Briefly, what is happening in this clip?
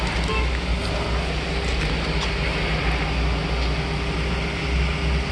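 Steady low rumble of an engine running, with a faint steady hum above it.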